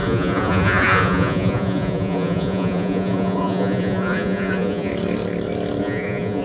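An insect chirping in a fast, even rhythm of about four or five pulses a second, starting about one and a half seconds in, over a steady low mechanical hum.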